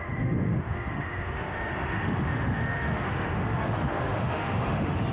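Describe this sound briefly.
Jet airliner passing by.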